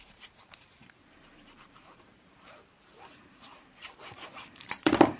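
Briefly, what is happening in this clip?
Paper and card being handled on a cutting mat: sheets rustling, sliding and being pressed down.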